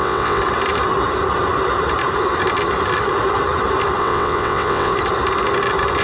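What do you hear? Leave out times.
Steady outdoor background hum with faint bursts of insect chirring high up that come and go a few times; no call from the owl.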